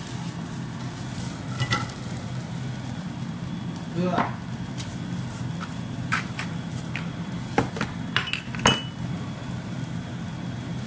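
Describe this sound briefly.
Mushrooms frying in a nonstick pan on a gas hob, a steady sizzle, with a handful of sharp clinks and knocks from the pan and utensils scattered through.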